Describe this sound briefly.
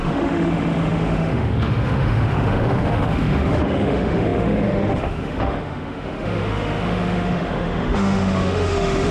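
A farm loader's diesel engine running and changing pitch as it works, while loads of straw-laden cattle dung are tipped into a metal farm trailer.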